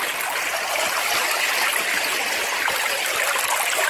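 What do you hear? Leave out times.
Ocean waves breaking and washing over a rocky shore: a continuous rush and gurgle of water that swells with each wave.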